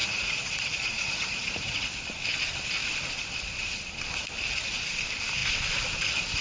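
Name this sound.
skis on snow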